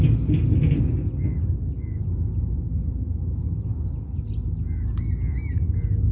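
Steady low outdoor rumble, with a few short bird chirps in the second half.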